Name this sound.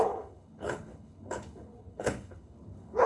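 dog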